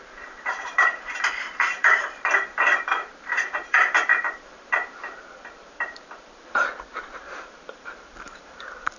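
Small tin Christmas decorations clinking and rattling as a cat bats at them: a quick flurry of light metallic clinks about half a second in, lasting some four seconds, then scattered single clinks.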